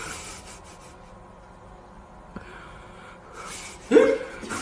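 Two short, breathy, gasp-like vocal bursts: one at the start and a louder one about four seconds in that opens with a brief voiced sound, with a faint click in between.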